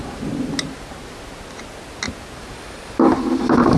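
Two faint single clicks, then about three seconds in, a loud run of knocks and scraping as the separated outboard powerhead block is handled on the workbench.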